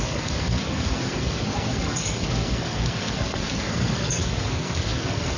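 Steady rain falling, with a few short, high bird chirps, two of them doubled.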